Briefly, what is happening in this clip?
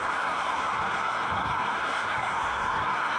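Remote-controlled scale construction models, among them a single-drum soil compactor, driving over dirt with the steady high whine of their small electric drive motors and gearing.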